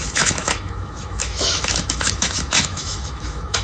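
A tarot deck being shuffled by hand: a run of quick card clicks and rustles, with one sharper snap a little past the middle.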